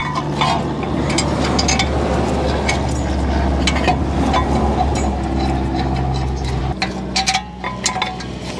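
Cordless ratchet running a thread-locked caliper bracket bolt into the steering knuckle, with a steady motor hum and ratcheting clicks. It stops abruptly about six and a half seconds in, followed by a few metal clinks of tool and bolt.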